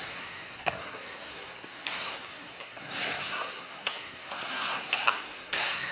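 Ice hockey skates scraping and carving on the ice in repeated short hisses, with a sharp click about half a second in and a few fainter clicks later, typical of sticks striking the puck.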